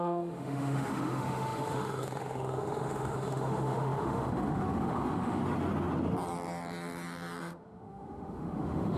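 Bus air horns sounding a long, steady multi-tone blast over engine and highway traffic noise, then a second blast of about a second and a half. After an abrupt cut, traffic noise swells as another bus approaches.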